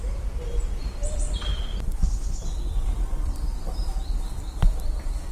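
Birds chirping, a few short high calls, over a low steady rumble. One sharp click about four and a half seconds in.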